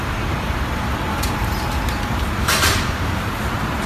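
Street traffic at a busy city junction: a steady low rumble of passing vehicles, with a short hiss a little under three seconds in.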